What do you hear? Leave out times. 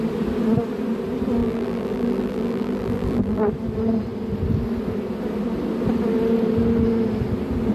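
A honeybee swarm clustered on and flying around a beekeeper's arm, buzzing as a loud, dense, steady hum whose pitch wavers slightly.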